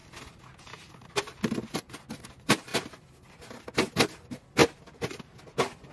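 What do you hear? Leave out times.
Snow shovel scraping and knocking along a snow-covered wooden deck in a run of sharp, irregular strokes, with boots crunching in cold, dry snow.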